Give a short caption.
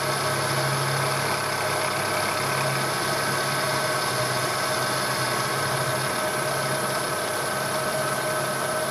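Milling machine cutting metal with a fine-pitch roughing end mill: a loud, steady machining whine with several high tones over a low hum.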